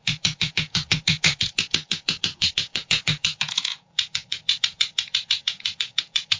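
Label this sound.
building bricks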